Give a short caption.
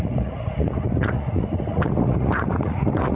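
Heavy wind buffeting on the microphone, with the engine of a Hürlimann Master 165 tractor working under load as it pulls a Rabewerk four-furrow plough. The wind rumble is steady throughout, with a few short crackles.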